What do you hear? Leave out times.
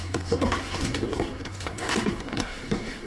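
Metal trading-card tin being opened by hand: a few scattered clicks and taps as the lid comes off and the card box inside is lifted out.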